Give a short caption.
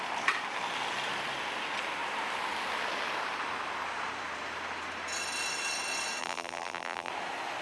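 City trams rolling over street track with a steady rumble.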